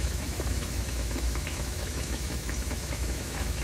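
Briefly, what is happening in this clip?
Akara, bean fritters, sizzling as they deep-fry in a small pan of fresh oil: a steady crackling patter with an occasional faint pop.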